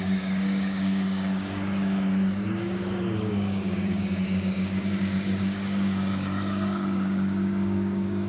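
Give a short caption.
Lamborghini supercar engine idling steadily, with a few brief light throttle blips that raise its pitch for a moment and settle back.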